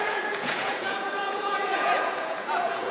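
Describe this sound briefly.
Many overlapping voices of an arena crowd, chattering and calling out in a large hall.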